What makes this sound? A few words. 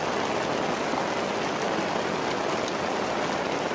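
rain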